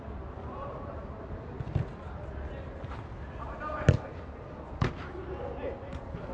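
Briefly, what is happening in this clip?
Football being kicked.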